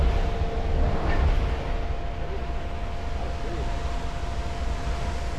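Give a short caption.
Engine and propeller noise inside a small aircraft's cabin in flight.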